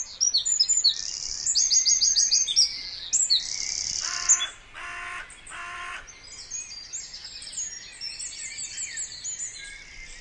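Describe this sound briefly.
A chorus of small songbirds chirping and singing in quick, high trills.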